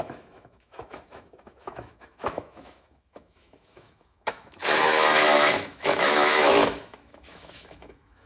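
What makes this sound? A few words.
drill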